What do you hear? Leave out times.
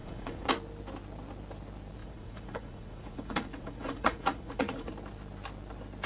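Scattered small clicks and taps of a screwdriver working the screws at the back of the Grundig Video 2x4 Super recorder's metal lid.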